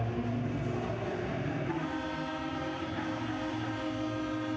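Arena goal horn sounding: a loud chord of steady tones that swells about two seconds in and holds.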